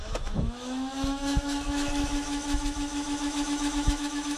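Motorized Nerf dart blaster firing on full auto: its flywheel motors spin up about half a second in to a steady whine, with a fast run of clicks as darts are pushed through. The whine winds down near the end.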